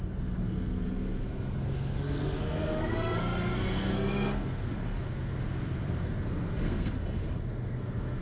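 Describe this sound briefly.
Supercharged 3800 V6 in a Pontiac Fiero under way.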